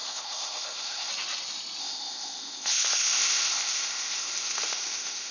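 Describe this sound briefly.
Pancake batter frying in hot oil in a small frying pan.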